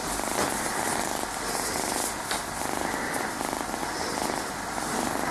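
A red Burmese kitten purring, a faint, rapid, pulsing purr that comes in stretches as it is stroked and played with. There is a soft click just after the start and another a little under two and a half seconds in.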